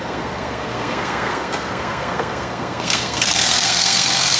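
Steady shop background hum, then about three seconds in a loud hiss of compressed air from a pneumatic hand tool held against the rear bumper, lasting about a second and a half before it cuts off.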